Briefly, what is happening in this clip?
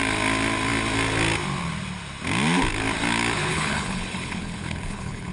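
2006 Honda TRX450R quad's single-cylinder four-stroke engine revving hard under load. Its pitch climbs and drops again many times as the rider accelerates, shifts and backs off over the jumps.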